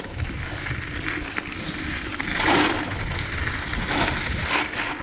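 Diamondback Mission 2 mountain bike descending a rough trail: tyres rolling and crunching over dirt and rock, with sharp knocks from the bike over bumps near the start and about two-thirds in, over a low rumble. The rush is loudest about halfway through.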